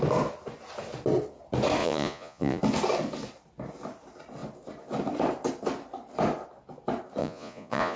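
Cardboard box and packaging being handled: an irregular run of rustles, scrapes and light knocks as the box and its contents are turned over and moved.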